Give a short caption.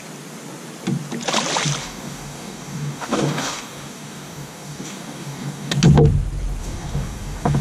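Hooked smallmouth bass splashing at the surface in several short, faint bursts.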